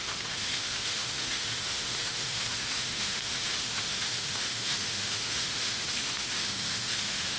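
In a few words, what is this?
fountain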